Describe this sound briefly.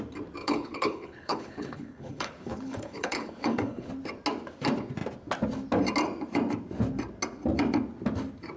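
A fast, irregular run of mechanical ratchet-like clicks with rubbing underneath.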